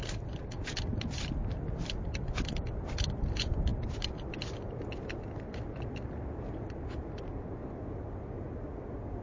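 Footsteps crunching in snow, about two to three crisp crunches a second, thinning out and stopping near the end, over a steady low rumble.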